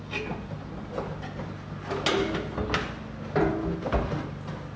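Irregular metal clunks and scrapes from a Porsche 911 (997) rear muffler being worked off its pipe clamp and pulled out through the wheel well, some knocks ringing briefly, the loudest a little past halfway. A steady low hum runs underneath.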